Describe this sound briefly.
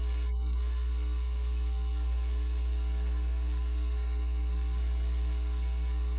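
Loud, steady electrical mains hum in the audio feed, a low drone with a buzzing stack of overtones.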